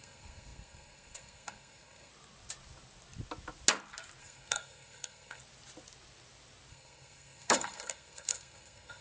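Two sharp strikes of a double-edged dagger blade slashing into a cloth-wrapped plastic water bottle, about four seconds apart, the second the louder, with a few light clicks between them.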